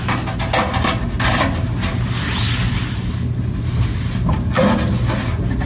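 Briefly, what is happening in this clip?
Hands handling a metal HVAC blower assembly at its shaft bearing and housing: rustling and light knocks.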